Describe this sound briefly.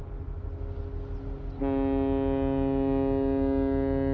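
Ship's horn of the cruise ship Astoria sounding a steady, deep note.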